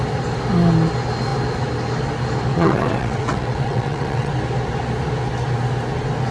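A steady low hum, with a brief short sound about a second in and a light knock near three seconds.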